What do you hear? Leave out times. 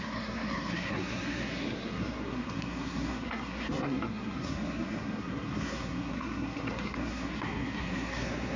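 Hidromek backhoe loader's diesel engine running steadily under digging work, with a few sharp clanks from the bucket and arm.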